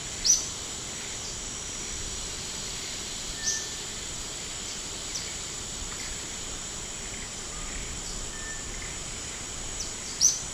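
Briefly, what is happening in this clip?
Outdoor insect drone, steady and high-pitched.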